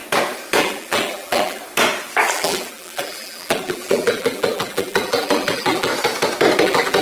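Spice shaker jars shaken over raw pork, each shake giving a sharp click: about two a second at first, then, after a short pause, a quicker, denser run of shakes from about three and a half seconds in.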